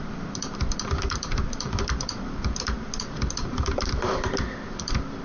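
Computer keyboard and mouse clicking in quick, irregular succession: edges being selected with mouse clicks and Shift+R pressed again and again to repeat the last step.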